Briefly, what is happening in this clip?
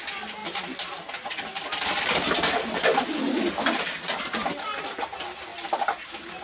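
A flock of domestic pigeons cooing in a small loft, the low calls going on all through, with frequent short clicks and flutters from the birds moving about.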